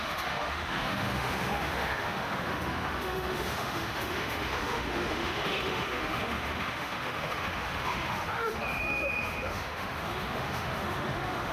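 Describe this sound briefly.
Busy street at night: steady traffic noise from passing cars, with people talking.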